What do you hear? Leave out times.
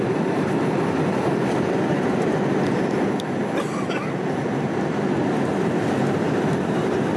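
Airliner cabin noise in cruise: a steady deep rush of jet engine and airflow past the fuselage, heard from a window seat.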